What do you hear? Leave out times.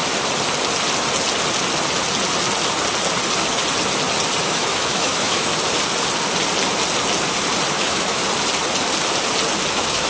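Gentle, steady rain falling: an even hiss with a few faint drop ticks scattered through it.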